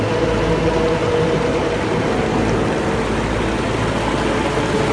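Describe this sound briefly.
Steady rushing of a mountain stream, an even wash of water noise.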